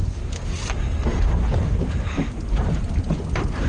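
Deck noise on a fishing boat: an uneven low rumble with scattered light knocks and clicks.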